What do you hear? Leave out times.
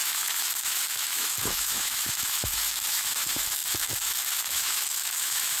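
Beef steaks sizzling on a flat stone heated over a campfire: a steady high hiss.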